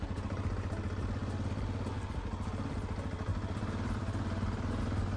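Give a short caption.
Yamaha Ténéré motorcycle engine running steadily as the bike is ridden along a rough off-road track.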